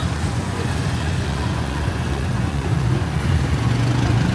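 Steady rumble of dense city road traffic, motorbike and car engines running together.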